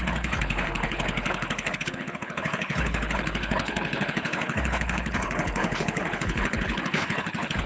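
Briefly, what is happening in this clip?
Small engine of a motorized outrigger boat running steadily at cruising speed, with an irregular low rumble coming and going beneath it.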